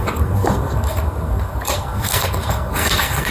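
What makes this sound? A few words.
book page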